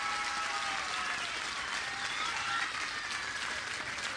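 Audience applauding steadily, with a few voices calling out over the clapping near the start.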